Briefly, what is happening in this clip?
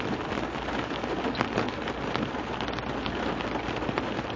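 Heavy rain falling on a car window: a steady hiss of rain with many separate drop hits, a few louder ones standing out now and then.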